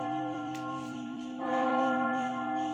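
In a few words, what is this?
church bell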